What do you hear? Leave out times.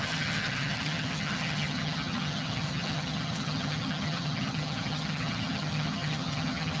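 Chicken wings sizzling in hot oil in a steel wok over a steady low hum.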